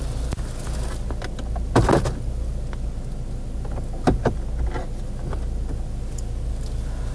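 Sharp clicks and knocks inside a car, over a steady low hum. The loudest is a short clatter about two seconds in, with another pair of knocks around four and a half seconds.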